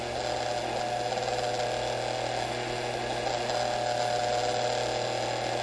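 A steady low electrical hum, with a faint wavering tone above it.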